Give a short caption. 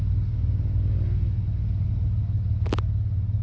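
Chevy Colorado ZR2 pickup's engine running low and steady as the truck crawls slowly up a rutted dirt trail.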